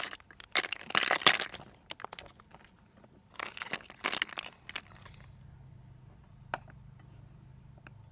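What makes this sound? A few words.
snail shells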